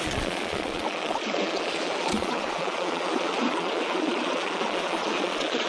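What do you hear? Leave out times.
River water rushing over rocks in a fast riffle, a steady even roar.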